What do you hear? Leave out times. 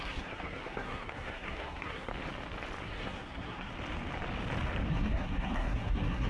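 Noise of a bicycle ride on the camera microphone: steady wind rush and tyre rumble.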